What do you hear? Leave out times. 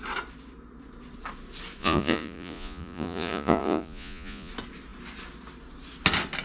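Metal wok being handled and wiped dry with a cloth: irregular rubbing and metal clinks.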